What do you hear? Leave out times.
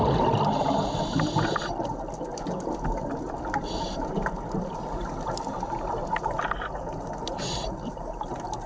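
Underwater recording of a scuba diver's exhaled regulator bubbles gurgling in loud surges, with steady water noise between them.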